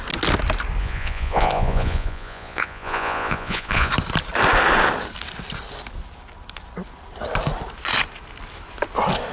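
Scattered knocks and clicks with bursts of crackling rustle from dry grass and brush, picked up by the helmet camera of a motorcyclist who has crashed off the road into roadside vegetation. No engine is heard.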